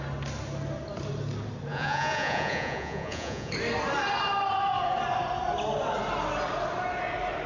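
Badminton rally: a few sharp cracks of rackets striking the shuttlecock, a few seconds apart, echoing in a large hall.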